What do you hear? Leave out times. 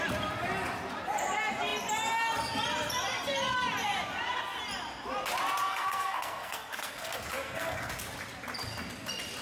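Basketball bouncing on a hardwood gym floor during play, with voices calling out, all echoing in a large gym.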